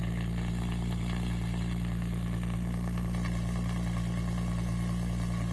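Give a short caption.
Nissan VR30DDTT twin-turbo V6, swapped into an Infiniti G37, on a cold start. It fires up and runs at a raised cold-start idle.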